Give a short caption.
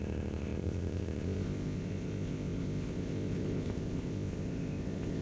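An off-road vehicle's engine running under load, its pitch rising and falling with the throttle.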